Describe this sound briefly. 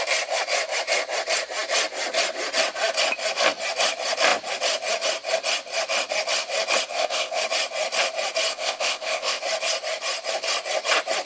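Hand saw cutting through wood in rapid, steady back-and-forth strokes.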